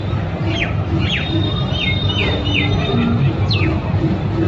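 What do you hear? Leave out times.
Small birds chirping on and off over a steady low background hum.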